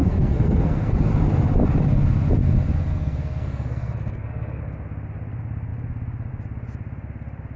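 Low engine rumble of a passing motor vehicle, loud at first and fading away from about three seconds in.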